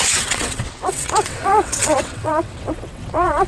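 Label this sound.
puppy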